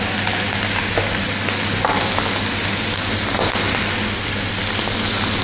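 Ptarmigan carcasses, liver, heart and vegetables sizzling steadily in a hot frying pan as they brown, with a few sharp pops and crackles.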